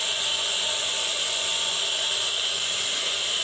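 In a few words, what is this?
CNC router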